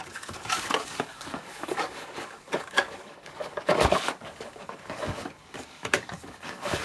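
Rustling, scraping and light knocks of a cardboard software box being opened and its contents handled, a cluster of louder rustles just before the middle.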